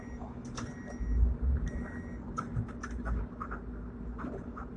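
Hong Kong double-deck electric tram running, heard on board: a steady low rumble and hum with scattered clicks and knocks from the car. Short high tones sound three times in the first two and a half seconds.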